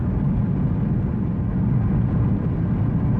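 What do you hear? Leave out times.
Steady cabin noise of a car cruising at highway speed: a constant low rumble of tyres, engine and wind heard from inside the vehicle.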